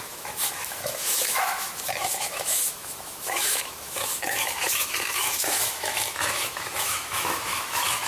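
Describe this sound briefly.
Two dogs close up, panting with short whines and snuffles that come unevenly.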